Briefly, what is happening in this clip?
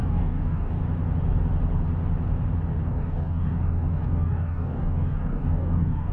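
A Dodge Challenger widebody's V8 drones steadily at highway cruising speed, heard from inside the cabin together with tyre and road noise. The pitch and level hold even, with no revving or gear changes.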